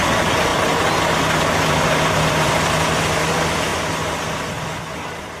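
Concrete mixer truck's diesel engine running steadily while the truck discharges concrete, a low hum under a wash of mechanical noise, fading out over the last couple of seconds.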